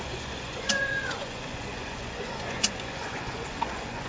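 A red fox gives one short, high whine about a second in, with a few sharp clicks later on.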